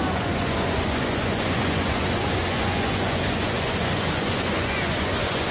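Small waterfall pouring steadily over boulders, a constant rushing splash of falling water.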